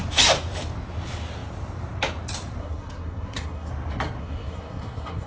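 Makita cordless drill-driver whirring briefly as it drives a screw into a deadbolt, its pitch rising and falling in one short run, then a second quick burst. A few light sharp clicks follow.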